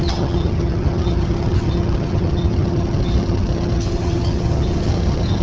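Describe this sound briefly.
Volvo B7TL double-decker bus driving, heard from the upper deck.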